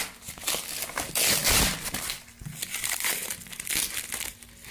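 Corrugated cardboard packaging and plastic shrink-wrap being handled and pulled about: irregular crinkling and rustling, loudest about one to one and a half seconds in, then lighter.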